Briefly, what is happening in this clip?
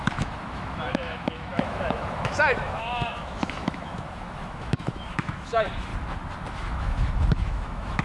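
Football goalkeeping drill: a footballer's ball being struck and saved, heard as sharp, separate thuds of ball on boot, gloves and artificial turf at irregular intervals. Short shouted calls come in between the thuds.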